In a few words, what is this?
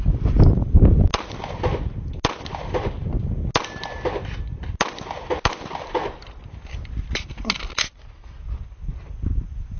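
pistol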